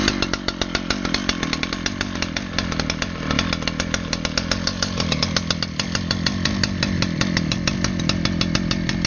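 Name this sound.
chainsaw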